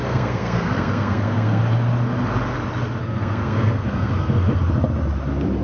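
Several sports cars driving past one after another, their engines giving a steady deep drone over tyre noise.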